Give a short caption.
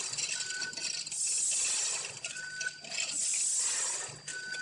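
ZV 320A vertical form-fill-seal packaging machine running in a steady cycle.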